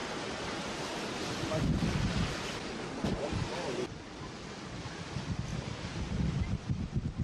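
Steady rushing wind and surf noise on the microphone. It drops abruptly in level a little over halfway through, and rapid low buffeting builds near the end.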